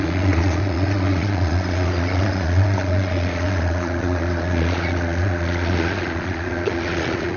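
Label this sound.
motorboat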